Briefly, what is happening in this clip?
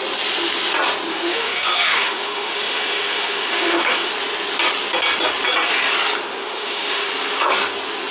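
Pasta, vegetables and milk sizzling in a hot metal kadai as they are stirred and tossed with a perforated metal spoon, the spoon scraping and knocking against the pan at irregular intervals over a steady sizzle.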